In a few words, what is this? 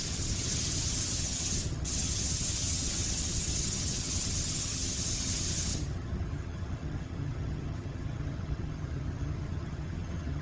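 spray gun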